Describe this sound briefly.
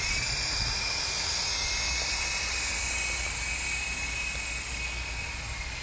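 Small electric RC helicopter's motor and rotors whining steadily, the pitch sagging slightly.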